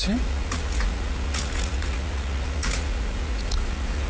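Computer keyboard typing: a handful of scattered, separate keystrokes.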